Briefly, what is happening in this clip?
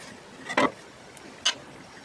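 Scattered small clicks and knocks as the plastic housing and metal gearbox of a Harbor Freight close quarters drill are handled and worked apart by hand.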